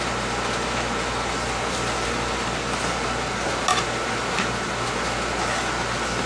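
Steady room hum of a fan or air-conditioning unit, with two sharp knocks a little under a second apart just past the middle.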